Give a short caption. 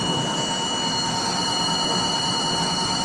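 R42 subway car running on the track.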